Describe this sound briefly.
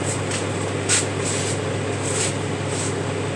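Microwave oven running with a steady low hum and fan noise.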